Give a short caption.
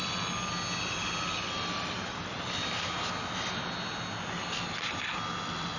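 Flatout Cap580 radio-controlled aerobatic model plane flying.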